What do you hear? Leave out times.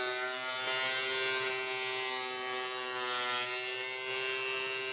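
Benchtop thickness planer running and planing southern yellow pine boards. While a board is cutting.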